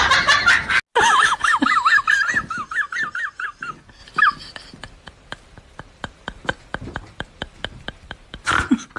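A woman's high-pitched laughter that trails off, then faint regular ticks about four a second, then loud laughter breaking out again near the end.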